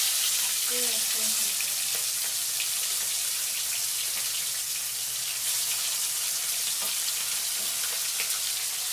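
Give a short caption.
Pieces of goatfish deep-frying in hot oil in an aluminium kadai, a loud, steady sizzle.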